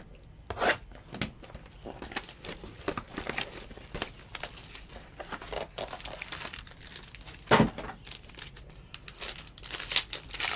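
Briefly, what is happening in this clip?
Hands handling trading cards and their packaging: plastic card holders and cardboard box rustling, crinkling and clicking in short bursts.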